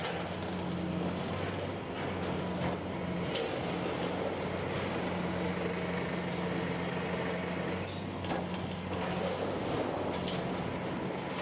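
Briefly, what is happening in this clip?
Liebherr 954 demolition excavator's diesel engine running steadily under load while its attachment tears into steel roof trusses and sheet-metal roofing: continuous irregular crunching, clanking and scraping of bending and falling metal.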